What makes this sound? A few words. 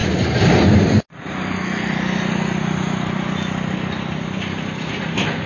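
vehicle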